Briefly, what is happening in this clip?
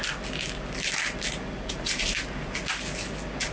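Plastic cling film crinkling in short, irregular rustles as hands fold it around a ball of gingerbread cookie dough.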